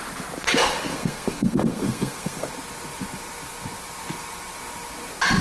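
A handful of soft, low thumps and knocks about a second in, as the presenter moves onto the stage, then quiet hall room tone with a faint steady hum, and a short rustle near the end.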